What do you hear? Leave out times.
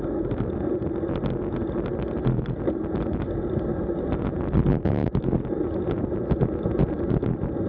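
Wind buffeting the microphone of a camera on a road bicycle during a ride: a steady, muffled rushing noise, broken by frequent small knocks and rattles from the road.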